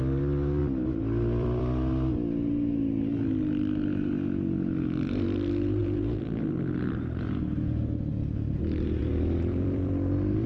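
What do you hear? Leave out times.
Off-road motorcycle engine running under way, its pitch climbing as it accelerates and dropping back at each gear change or throttle lift, with a few knocks and rattles along the way.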